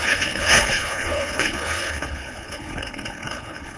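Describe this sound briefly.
Dirt bike engine revving up and down while riding through dense brush.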